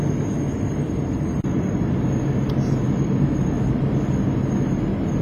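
Steady engine and tyre noise of a car driving slowly, heard from inside the cabin.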